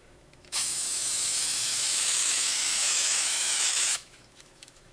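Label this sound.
spray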